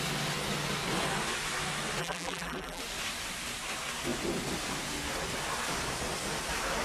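High-pressure washer jet spraying water against the steel side panels of a livestock truck body: a steady rushing spray with water spattering off the metal.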